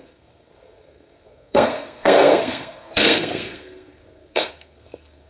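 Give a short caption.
Irregular gunshots on an outdoor firing range: many sharp reports at uneven intervals, some loud with a short echoing tail and others fainter, as if from several guns on the firing line.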